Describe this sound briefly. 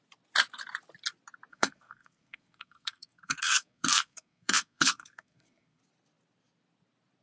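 A tape runner laying adhesive strips on paper in short scraping strokes, with paper and cardstock being handled.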